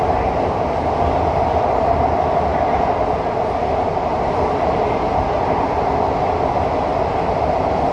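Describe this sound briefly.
Cabin noise inside a CT251 metro train running along the line: a steady rumble of wheels on rail and traction hum with a constant mid-pitched rolling tone, unchanging throughout.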